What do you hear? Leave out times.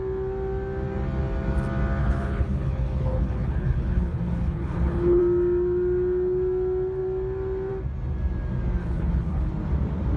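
Porsche 991 GT3 RS's 4.0-litre naturally aspirated flat-six howling at high revs under full throttle, heard from inside the cabin with heavy road and tyre rumble.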